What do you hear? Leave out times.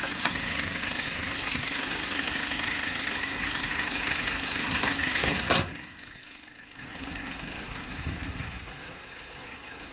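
Kia Bongo III wrecker truck's engine running at idle.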